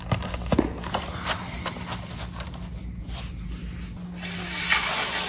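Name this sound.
window blinds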